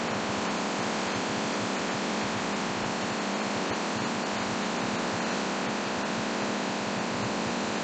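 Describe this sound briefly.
Laminar flow hood's blower running steadily, a constant airflow hiss as it pushes air through its filter across the work surface, with faint scattered ticks.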